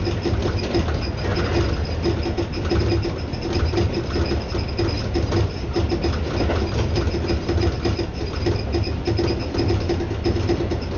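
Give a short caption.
Tobu 6050 series electric train running at speed: steady wheel-on-rail rumble and clatter with a steady hum and a faint high whine.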